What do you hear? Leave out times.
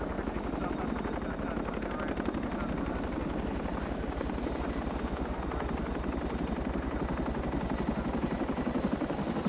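Boeing CH-47 Chinook tandem-rotor helicopter at low altitude, its two rotors making a fast, steady beat over the high whine of its Lycoming T55 turboshaft engines.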